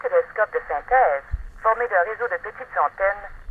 Dominion Radio Astrophysical Observatory Okanagan-Similkameen D, BC, Canada - Introduction at the gate
An observatory hidden in the mountains, discovered by accident during a drive through Canada.
One can visit the site alone by walking around outside the facility, thanks to a series of weather-worn boxes that playback audio recordings in French-Canadian or English explaining the history of the now closed observatory.
This is one of the first boxes near the entrance of the place.
23 July 2011